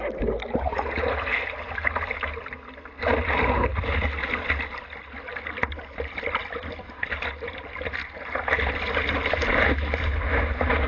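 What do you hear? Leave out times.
Seawater splashing and rushing over a surfboard-mounted GoPro in its waterproof housing as the surfer paddles through breaking whitewater, over a steady low rumble.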